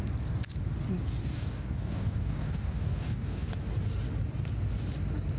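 Steady low rumble of wind buffeting the microphone, with a few faint clicks.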